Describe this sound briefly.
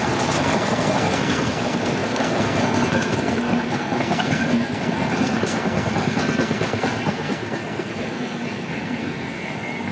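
Twin WDM3A diesel-electric locomotives come closer.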